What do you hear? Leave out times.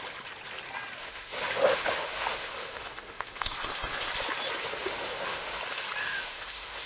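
Dogs splashing and wrestling through a shallow muddy puddle: water sloshing and splashing.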